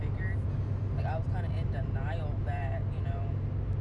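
A woman talking in a car's cabin, over a steady low rumble.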